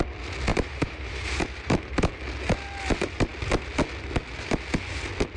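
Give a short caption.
Fireworks display.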